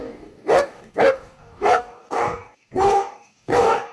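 Dog barking repeatedly, about seven sharp barks a little over half a second apart.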